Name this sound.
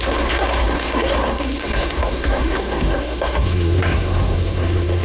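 frying pan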